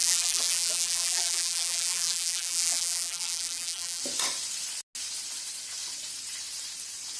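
Ground ridge gourd chutney sizzling as it is spooned into hot oil with tempered mustard seeds and curry leaves in a kadai, a steady hiss that slowly dies down. A spoon scrapes and knocks against the steel mixer jar, once louder about four seconds in, and the sound cuts out for an instant just after five seconds.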